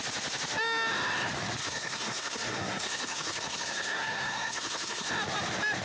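Sustained automatic gunfire, shots following one another rapidly without a break.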